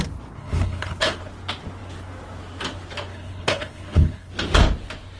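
An interior door being opened and shut: the knob and latch click, there are light knocks and steps, and the door closes with two heavier thumps about four to five seconds in. A low steady hum sets in about a second in.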